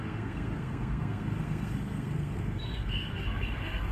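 Highway traffic: vehicles running past on the road with a steady low rumble of engines and tyres.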